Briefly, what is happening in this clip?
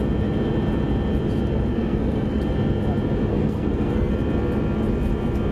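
Airbus A320's twin jet engines at takeoff thrust, heard from inside the cabin during the takeoff roll.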